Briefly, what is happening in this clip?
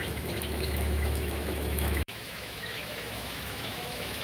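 Onion, ginger and garlic paste sizzling steadily in hot oil in a clay pot, being sautéed until the oil separates.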